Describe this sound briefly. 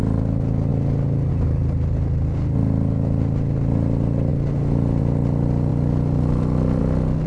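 Harley-Davidson Street Glide CVO's V-twin through Khrome Werks Aggressor headers and slip-on mufflers, heard while riding at road speed; the pitch climbs and eases back a few times as the throttle is worked.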